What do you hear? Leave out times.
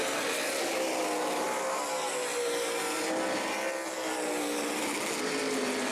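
Modified stock cars' V8 engines running around the oval, the engine note rising and falling again and again as the cars pass by.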